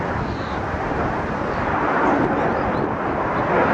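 Twin jet engines of a US Navy Blue Angels F/A-18 Hornet flying overhead: a steady rushing engine noise that grows gradually louder.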